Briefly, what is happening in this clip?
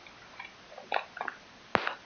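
Close handling noise: soft rustles and small scattered clicks.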